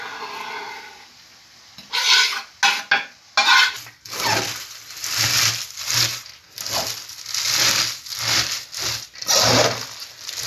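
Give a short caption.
Shredded white cabbage and chopped greens being tossed and squeezed by hand in a stainless steel bowl.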